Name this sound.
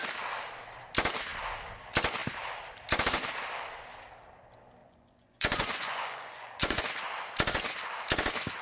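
submachine gun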